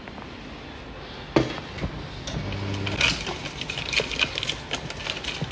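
A sharp knock about one and a half seconds in, then rustling and clicking of paper sugar sachets being grabbed by the handful from a clear plastic dispenser box.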